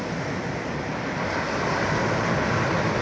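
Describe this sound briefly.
Small ocean waves breaking and washing up a sandy beach.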